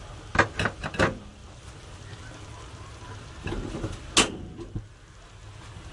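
Kitchenware knocking and clinking against a cooking pot: a quick cluster of sharp knocks about half a second in, and another about three and a half seconds in, the loudest near the middle of that second cluster, over a low steady background hum.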